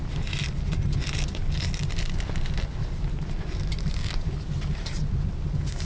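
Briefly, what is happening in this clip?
Hands peeling a mandarin: the rind tearing away from the fruit in short crackly rips.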